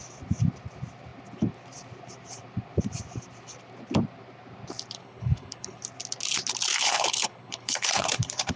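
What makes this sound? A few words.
card pack wrapper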